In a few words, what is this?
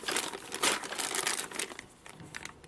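plastic bag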